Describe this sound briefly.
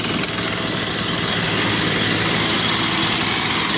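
Borewell drilling rig on a backhoe running: its compressed-air rock drill works down the hole while air blasts dust and cuttings out, a steady loud hiss over engine noise.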